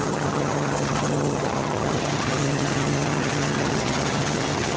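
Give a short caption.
Light aircraft engine droning steadily in cruise, with wind rushing over the microphone.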